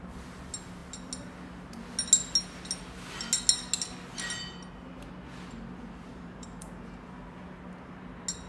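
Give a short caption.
Chrome-vanadium steel L-type socket wrenches clinking against one another as they are handled. The clinks are sharp and ringing, irregular, and some come in quick runs of two or three.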